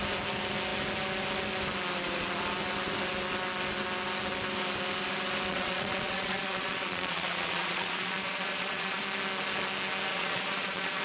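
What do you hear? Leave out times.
Multirotor drone's motors and propellers running steadily, heard from the drone itself, with several tones that drift up and down in pitch as it flies, over a hiss of wind and rotor wash.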